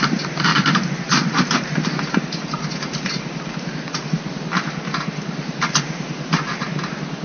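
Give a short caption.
Crampon points clicking and scraping on the aluminium rungs of a ladder bridging a crevasse as a climber steps across.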